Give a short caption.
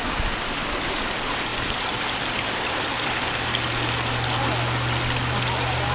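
River current rushing steadily, an even hiss of flowing whitewater.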